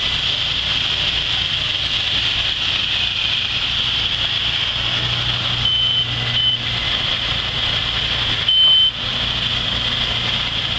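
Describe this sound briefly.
Wood-Mizer LT70 and other portable band sawmills running: a steady engine din with a constant high hiss. Short high beeps sound a few times.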